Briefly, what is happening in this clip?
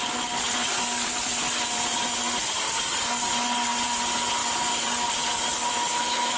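ORPAT mixer grinder's motor running at full speed, its stainless steel jar grinding a dry ingredient into powder.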